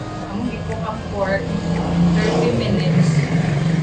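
A passing motor vehicle's engine, swelling over the first two seconds and staying strong toward the end, with voices over it.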